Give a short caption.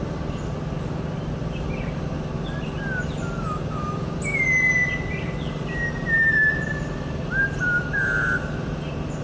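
Malabar whistling thrush singing.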